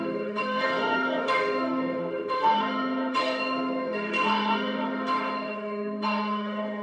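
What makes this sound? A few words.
church bell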